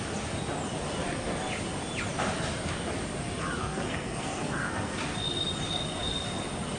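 Steady outdoor background noise with scattered faint, short bird calls and chirps, and a thin high whistle held for about a second, about five seconds in.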